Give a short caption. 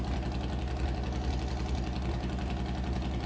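Carbureted 355 small-block Chevy V8 with open long-tube headers, idling.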